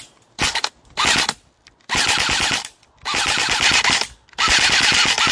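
Airsoft rifle firing on full auto: four short bursts, then three longer strings of rapid shots, the last and longest running on to the end.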